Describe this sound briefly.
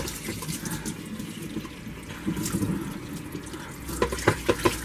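Kitchen tap running into a stainless-steel sink as a coffee machine's plastic brewing unit is rinsed under it, with scattered knocks and clicks from the unit being handled.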